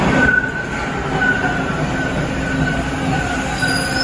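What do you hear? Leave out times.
Bombardier T1 subway train pulling into the platform and braking to a stop.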